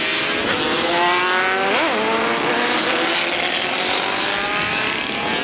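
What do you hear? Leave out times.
A pack of racing motorcycles accelerating away together, many engines revving at once. Their overlapping pitches climb again and again as the bikes shift up, and later settle into a steadier engine note.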